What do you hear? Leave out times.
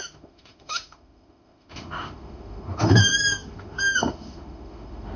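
A corgi playing with a small toy ball: five short, high-pitched squeaks at irregular intervals, with a brief low rumbling noise just before the last one.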